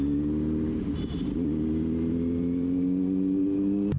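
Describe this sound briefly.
Kawasaki Z900's inline-four engine pulling hard through the gears: its pitch climbs steadily in each gear and drops back at each upshift, several times over.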